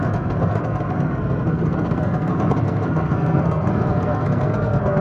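Motorcycle engines idling steadily, a low even drone.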